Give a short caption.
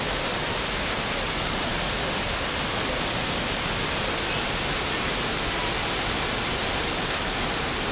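Waterfall plunging into a rock pool.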